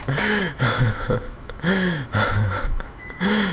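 A man's wheezing laughter: a run of breathy, gasping sounds, each rising and falling in pitch, about one a second.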